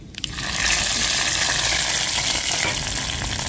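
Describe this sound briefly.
Sizzle of a hot mustard-oil tadka with curry leaves and dried red chillies poured into a yogurt-potato kadhi. A few light clicks.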